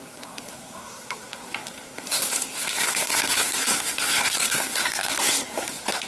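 Plastic vacuum-sealer bag crinkling as salmon pieces are worked into it and the bag is pressed down by hand. A few light clicks come first, then a dense run of crackles from about one and a half seconds in until shortly before the end.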